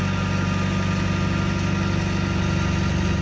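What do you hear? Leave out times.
Hyundai Robex R55-7 mini excavator's diesel engine running steadily.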